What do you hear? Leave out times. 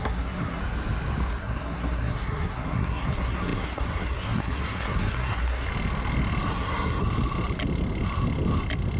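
A siren wails.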